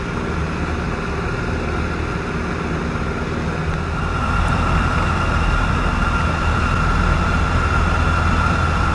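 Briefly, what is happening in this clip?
Robin DR400 light aircraft's piston engine and propeller droning steadily in cruise, heard inside the cockpit along with airflow noise.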